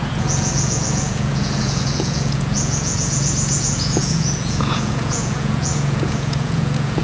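Insects trilling in short, high, pulsed bursts, one after another until about five and a half seconds in, over a steady low hum and a few faint clicks.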